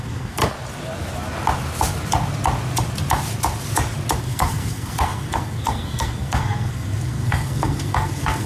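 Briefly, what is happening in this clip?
A meat cleaver chopping crisp-skinned Vietnamese roast pork (heo quay) on a thick round wooden chopping block.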